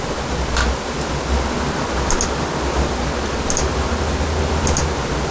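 Computer mouse clicking five times, several of them quick double clicks, spaced a second or more apart over a steady low background hum.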